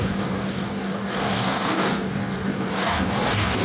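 Cardboard packing sheets and white flat-pack furniture panels rubbing and sliding against each other as they are pulled out of the box, with two longer scraping rustles, about a second in and near the end.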